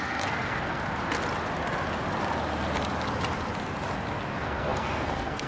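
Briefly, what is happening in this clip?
Steady rushing and crunching noise of a mountain bike moving over a gravel and stone track, with wind buffeting the microphone.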